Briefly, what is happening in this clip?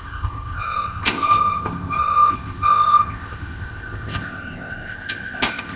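Peterbilt 320 garbage truck with an Amrep side-loader body working.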